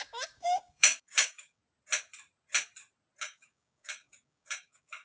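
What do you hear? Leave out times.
Scissors snipping through a thick ponytail of hair.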